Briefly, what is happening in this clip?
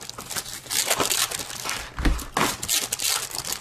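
Panini Prizm trading-card packs being torn open by hand.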